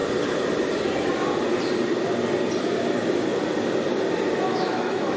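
A steady, loud rumbling roar that holds even throughout, with a few faint voices over it.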